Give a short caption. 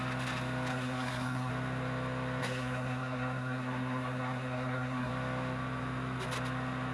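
Harbor Freight Predator wood chipper's gas engine running steadily at speed while branches are fed through, with brief crackling bursts of wood being chipped.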